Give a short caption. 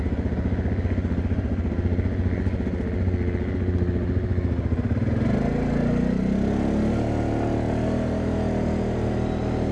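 CFMoto 500A ATV's single-cylinder four-stroke engine running under throttle from the rider's seat, its pitch rising and falling as it revs.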